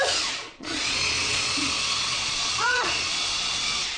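Small electric food chopper running. It stops briefly just under a second in, starts again and runs steadily until it cuts off near the end. Two short vocal cries sound over it, one at the start and one about three seconds in.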